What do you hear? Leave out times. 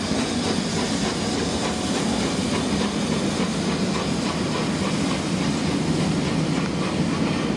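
Vintage Pullman carriages of a steam-hauled train rolling past, their wheels making a steady rumble on the track.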